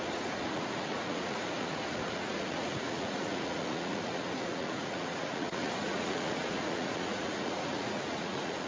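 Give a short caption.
Steady rushing noise of ocean surf, even and unbroken.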